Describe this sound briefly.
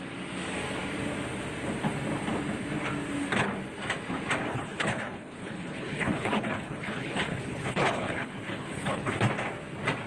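Kobelco SK200 hydraulic excavator's diesel engine running under load while its steel bucket scrapes and knocks against limestone rocks, giving irregular clanks.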